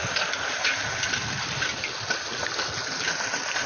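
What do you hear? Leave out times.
Water gushing steadily from the outlet pipe of an engine-driven well pump into a masonry tank.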